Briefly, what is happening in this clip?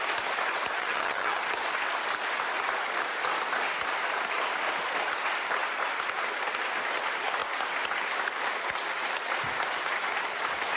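Large audience applauding.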